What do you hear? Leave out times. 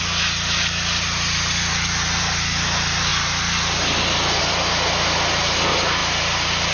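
3400 PSI DeWalt gas pressure washer: its engine hums steadily under load while the wand's high-pressure water jet hisses against concrete steps and a curb edge.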